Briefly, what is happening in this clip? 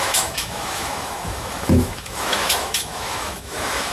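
Spray mop's microfiber pad swishing back and forth over a tile floor, with sharp clicks and knocks as the mop head bumps the door frame and baseboards.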